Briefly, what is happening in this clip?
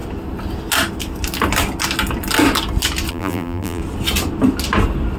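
Polythene bag crinkling, with scattered light clicks and taps against a plastic refrigerator drawer as the bag is handled.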